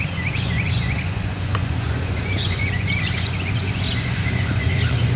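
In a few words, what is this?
horse hooves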